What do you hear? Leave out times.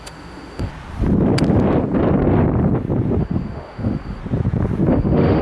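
Wind buffeting the microphone in gusts.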